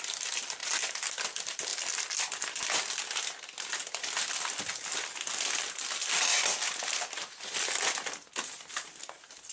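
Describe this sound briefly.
Crinkling and rustling of a mailing envelope being handled and opened by hand to get a VHS tape out.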